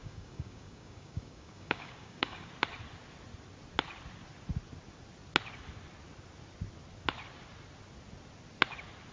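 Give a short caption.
Distant fireworks going off.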